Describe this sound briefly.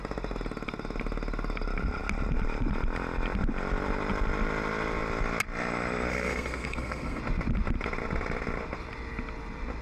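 Small engine of a 60/80cc motorized bicycle running as it is ridden. Its pitch rises and falls as the rider speeds up and slows.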